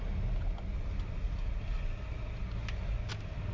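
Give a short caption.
2018 Volvo XC90 D5's four-cylinder diesel engine and tyres heard from inside the cabin while driving at low speed: a steady low rumble.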